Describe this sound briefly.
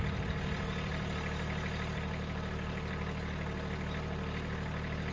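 Kubota B2601 compact tractor's three-cylinder diesel engine idling steadily just after starting.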